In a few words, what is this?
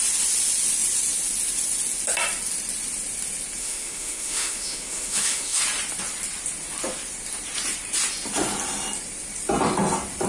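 frying pan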